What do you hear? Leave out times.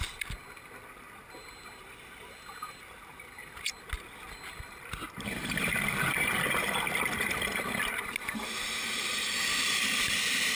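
Underwater sound through a camera housing.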